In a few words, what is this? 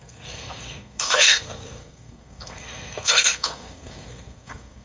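spoon and pot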